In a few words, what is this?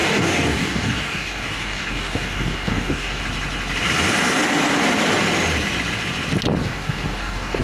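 diesel engine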